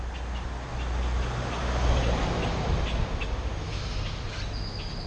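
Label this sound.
wind noise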